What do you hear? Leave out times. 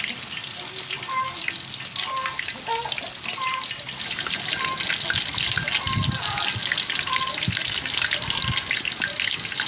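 Vegetable slices coated in fish-ball paste deep-frying in hot soybean oil in a wok.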